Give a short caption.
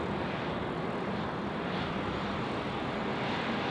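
Jet airliner engines, from a Boeing 757 taxiing onto the runway, running steadily as a loud, even noise.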